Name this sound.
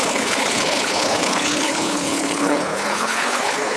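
drag car engine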